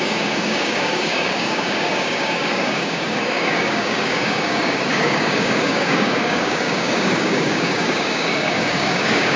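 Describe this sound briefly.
Steady, loud din of poultry-processing-line machinery, an even rushing noise with no clear tone or beat.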